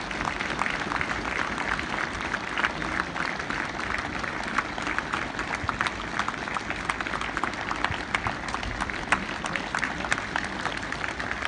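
Football crowd applauding: many hands clapping steadily.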